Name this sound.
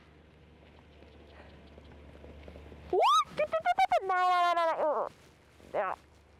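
shouting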